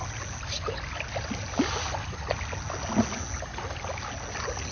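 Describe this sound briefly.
Stinging catfish (deshi shing) splashing and plopping at the surface of a pond, short scattered splashes over a low steady rumble.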